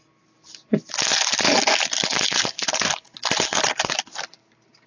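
Shiny foil wrapper of a hockey card pack being torn open and crumpled by hand, crinkling and crackling in a long stretch of about two seconds and then a shorter one of about a second.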